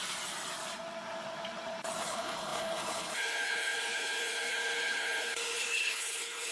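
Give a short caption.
Table saw running and cutting through wooden boards.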